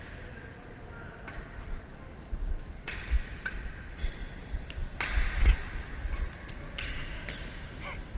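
Badminton rally: sharp racket-on-shuttlecock hits, several in the second half, some in quick pairs, with short squeaks of court shoes on the hall floor.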